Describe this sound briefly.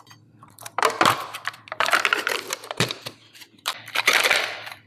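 Candy packaging being handled and opened by hand: plastic and paper wrapping crinkling and tearing, lids and caps clicking open, and gum pellets tumbling out. It comes in short bursts of rustling and sharp clicks with quiet gaps between.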